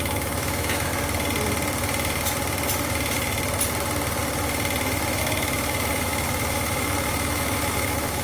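Steady mechanical hum and whir with a faint high-pitched whine, unchanging throughout; a few faint clicks in the first half.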